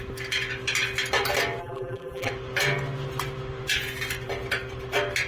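Irregular metallic clicks and clinks of a wrench and loosened bolts against the steel governor and throttle linkage of a V-twin small engine as the parts are unbolted, over a steady low hum.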